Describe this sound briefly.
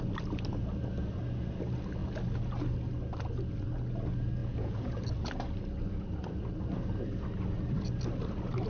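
Boat engine idling with a steady low hum, with a few faint clicks scattered through it.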